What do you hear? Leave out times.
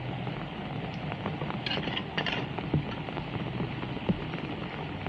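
Heavy rain falling steadily on a flooded road.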